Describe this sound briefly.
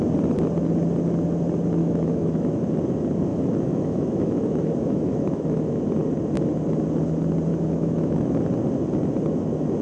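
Remote-control model airplane's motor and propeller, close to the onboard camera, running steadily with airflow noise.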